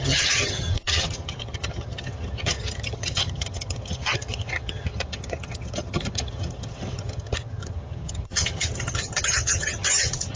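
Strip of abrasive sandpaper being handled on a workbench: crinkling, creasing and rubbing as it is folded and wrapped around a wooden sanding drum, with small clicks and a louder rasp near the start and again near the end.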